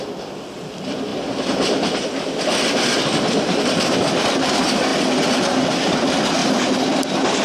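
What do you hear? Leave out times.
An NS Sprinter electric multiple unit passing on the tracks.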